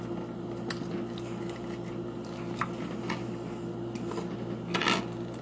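Fingers picking cereal pieces out of a plastic tub: light scattered clicks and small rattles, with a louder rattle about four and a half seconds in. A steady low hum runs underneath.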